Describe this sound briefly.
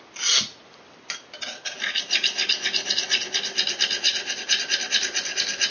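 Rapid back-and-forth scraping of a small hand-held abrasive stick on the flat steel blade of a worn, saw-backed knife, polishing the blade by hand.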